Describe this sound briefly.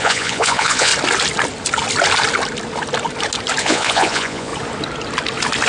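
Hooked fish splashing and thrashing at the water's surface as a landing net is worked under it.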